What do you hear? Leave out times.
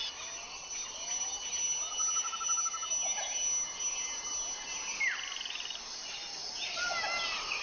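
Many small birds chirping together, a dense mix of short rising and falling chirps throughout.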